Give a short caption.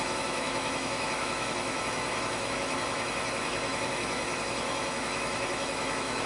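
CNC horizontal boring mill's cutter taking a finishing cut on a large steel wheel hub: a steady machining noise with several held, ringing squeal tones.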